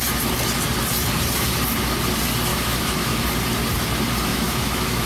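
Steady low hum and faint background hiss, room tone with no distinct handling sounds.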